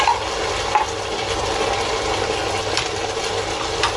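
Onion, garlic and tomato frying in a pan with a steady sizzle, broken by a few light knocks.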